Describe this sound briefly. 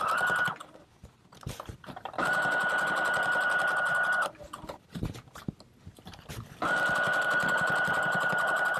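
Brother electric sewing machine stitching through layers of canvas with cording between them, in three runs.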